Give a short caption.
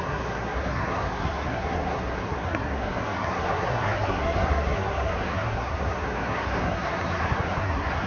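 Steady motorway traffic noise: the tyres and engines of cars and lorries passing on a multi-lane road, swelling and easing a little as vehicles go by.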